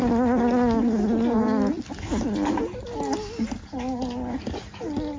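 Dalmatian dog vocalising: one long, wavering call, then four shorter calls about a second apart.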